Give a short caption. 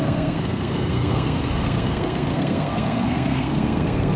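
A group of Simson two-stroke single-cylinder mopeds running close by as they set off and ride together.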